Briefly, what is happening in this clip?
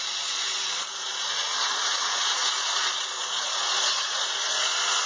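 Electric toothbrush buzzing steadily while it is rubbed on a cat's head and fur, its level wavering as the brush head moves.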